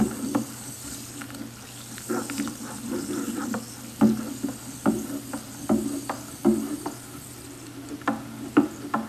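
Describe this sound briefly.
A plastic spatula stirring sodium hydroxide into water in a stainless steel pitcher, mixing a lye solution.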